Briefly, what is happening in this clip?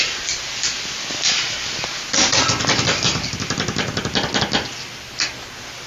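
Small dog moving about on a rug beside a plastic-covered sofa: faint scattered clicks and rustles.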